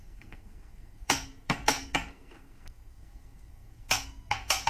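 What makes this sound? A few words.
torque wrench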